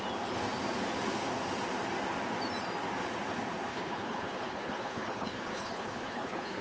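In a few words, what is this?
ocean surf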